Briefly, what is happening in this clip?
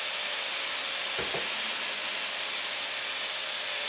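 Festool Planex Easy long-reach drywall sander, with its Festool CT36 AC dust extractor pulling air through the head, sanding painted popcorn ceiling texture. The motor spins up.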